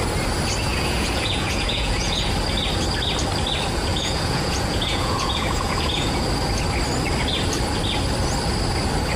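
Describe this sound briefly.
A steady high insect drone with birds calling over it.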